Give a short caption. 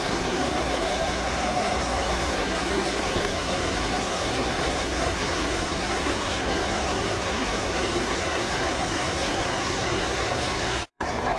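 Claas Jaguar 990 forage harvester chopping maize, its engine and chopper running steadily under load with a high, steady whine over the noise.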